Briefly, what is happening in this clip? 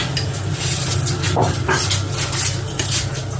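Kitchen clatter: dishes and utensils clinking and knocking now and then as food is prepared, over a steady low hum.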